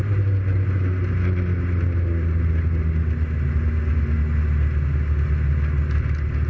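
Autobianchi A112 prototype's Suzuki Hayabusa inline-four motorcycle engine running steadily at low revs, heard from on board as the car rolls slowly.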